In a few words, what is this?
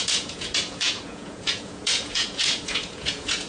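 dog claws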